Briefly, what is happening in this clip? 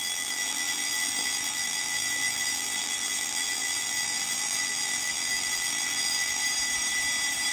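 Vietnam Railways D19E diesel locomotive approaching slowly along the track, its engine running, under a steady high-pitched whine that does not change; no horn sounds.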